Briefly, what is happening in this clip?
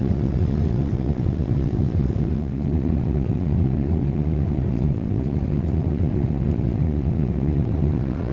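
Steady low rumble of a Boeing 787-8 cabin in cruise, the mix of airflow over the fuselage and the Rolls-Royce Trent 1000 engines heard from a window seat.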